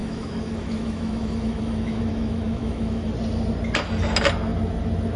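Steady low hum of cooling machinery, such as a refrigerated buffet counter, with a faint steady tone, and two sharp metallic clinks about three and a half seconds in.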